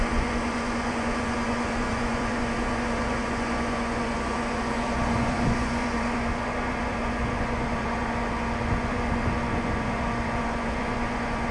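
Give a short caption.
Steady mechanical hum with one constant low tone and a faint hiss, broken by a few soft low bumps.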